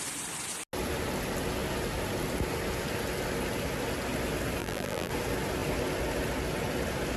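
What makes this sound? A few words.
rain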